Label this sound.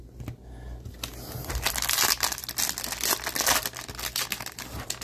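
plastic packaging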